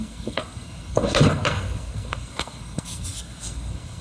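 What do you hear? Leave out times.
A scattered series of sharp clicks and light taps from something being handled.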